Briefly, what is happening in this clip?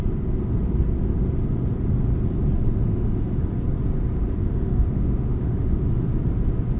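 Steady low rumble of a car cruising at highway speed, heard from inside the cabin: engine, tyre and wind noise, with a few faint ticks along the way.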